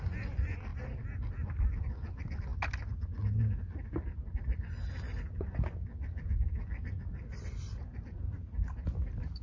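Wind rumbling on the microphone. Waterfowl call faintly and fade out about half a second in, and a few small clicks come as cooked snail shells are handled.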